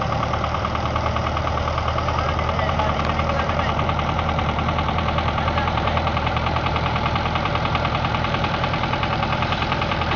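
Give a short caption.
Belarus 510 tractor's four-cylinder diesel engine running steadily at raised revs, driving the hydraulics that tip the loaded trolley's bed.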